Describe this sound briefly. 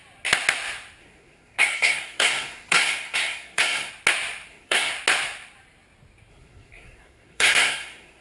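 Handgun shots fired in quick strings of two to five, each sharp crack trailing a short echo, as a shooter engages targets through a practical-shooting stage.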